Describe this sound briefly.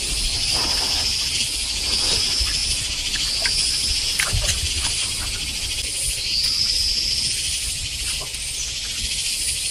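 Insects singing in a steady, high-pitched chorus.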